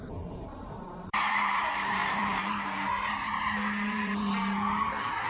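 After a second and a half of low background noise, car tyres squeal loudly and continuously on asphalt as a silver Mercedes CLK coupe drifts in tight circles, with a steady engine note beneath the squeal.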